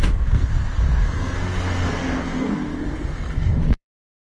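Roadside outdoor noise: a vehicle engine running nearby under a deep rumble on the microphone, with a steadier low hum in the middle. It cuts off suddenly to dead silence about three and a half seconds in.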